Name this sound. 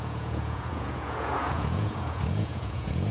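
car engine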